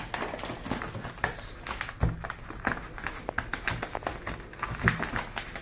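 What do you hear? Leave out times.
White paper envelope rustling and crinkling as hands handle it and work it open, with many small irregular crackles and taps.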